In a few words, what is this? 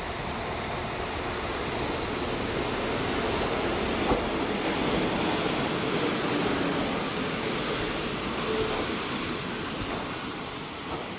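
train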